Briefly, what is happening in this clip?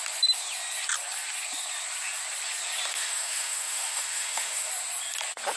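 Insects calling in tall grass: a steady high-pitched buzz throughout.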